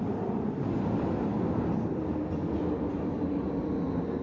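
Vienna U-Bahn train running into an underground station alongside the platform: a steady rumble of wheels on rails, with a faint high whine near the end.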